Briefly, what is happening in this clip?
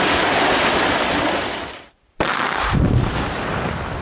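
Steady rushing noise of an open-pit mine blast.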